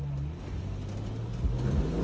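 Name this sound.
jeep engine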